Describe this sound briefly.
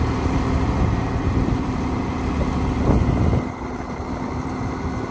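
Heavy dump truck's diesel engine running steadily, with a high whine, while the hydraulic hoist slowly raises the loaded bed to tip it; the engine note steps up slightly early on. Late on there is a short loud knock, after which the sound goes quieter.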